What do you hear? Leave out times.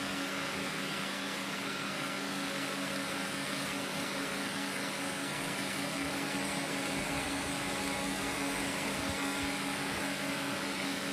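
The three cooling fans of an AMD Radeon R9 280X graphics card running, a steady whirring hum with several held tones over a rush of air.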